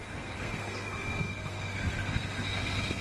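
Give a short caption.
Steady low engine hum with a faint high whine above it.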